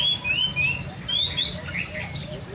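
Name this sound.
birds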